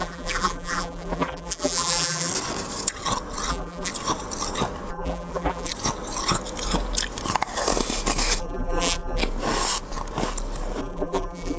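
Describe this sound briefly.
Thick freezer frost being scraped and crunched: a dense, continuous run of crackling, gritty scrapes with many sharp clicks.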